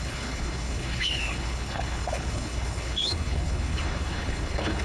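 Gulls calling: a gliding call about a second in and a short, higher call about three seconds in, over a faint steady low rumble.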